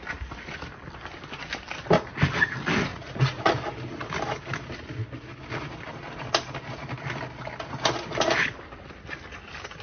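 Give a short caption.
A damp cloth scrubbing and wiping the inside walls of a microwave oven with baking soda: scattered rubbing and scratching.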